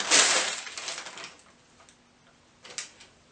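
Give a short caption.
McDonald's paper takeout bag and cheeseburger wrapper rustling and crinkling as they are torn open and unfolded, in several bursts.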